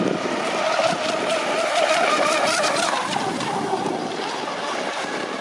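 Radio-controlled racing catamarans running fast on the water, their motors giving a high whine that wavers in pitch. The whine fades somewhat after about four seconds as the boats pull away.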